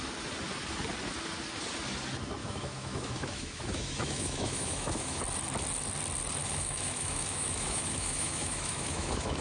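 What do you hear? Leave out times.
A Yamaha UF-33 cruiser's Volvo Penta KAD43 diesel running at speed with a deep, steady drone, mixed with the rush of hull spray and wind on the microphone.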